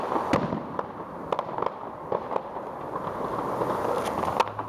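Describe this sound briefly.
Fireworks going off all around: sharp bangs and pops come at irregular intervals, sometimes several in quick succession, over a steady background noise.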